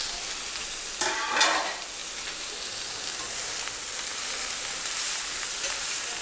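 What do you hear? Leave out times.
Chopped amaranth (thotakura) leaves frying in oil in a pan, a steady sizzle.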